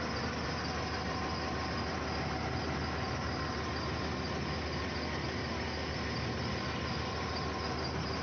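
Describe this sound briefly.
Crawler excavator's diesel engine running steadily, a constant mechanical drone with a faint high whine over it.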